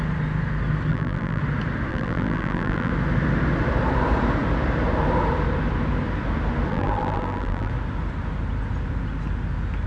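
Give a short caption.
Steady low rumble of a running motor vehicle.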